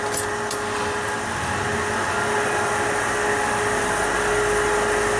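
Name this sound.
machine hum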